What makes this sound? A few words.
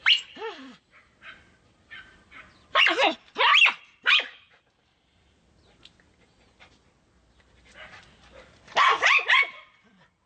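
dog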